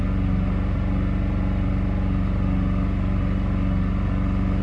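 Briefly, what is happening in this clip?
A steady low hum made of a few even, unwavering tones, like a running appliance or electrical hum in the room.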